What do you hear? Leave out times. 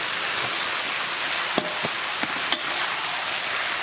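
Baby shark pieces with lemongrass and chilies sizzling steadily in a hot wok, stir-fried with a metal ladle that knocks and scrapes against the pan.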